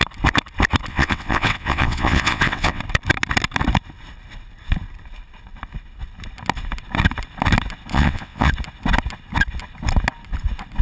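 A GoPro HD HERO2 rattling and clacking against its chest mount, worn on a running dog's back, because the mount's screw is loose. The knocks come thick and fast for about four seconds, then in looser clusters.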